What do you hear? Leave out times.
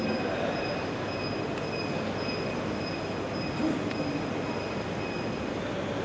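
SOLARCO corrugated-box flexo print and rotary die-cut machine running, its cylinders turning.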